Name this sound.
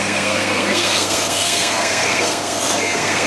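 vacuum cleaner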